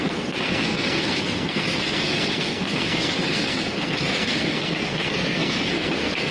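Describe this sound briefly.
Container freight train behind an EF210 electric locomotive rolling past on steel rails: a steady rush of wheel noise with regular clickety-clack as the wagons cross the rail joints.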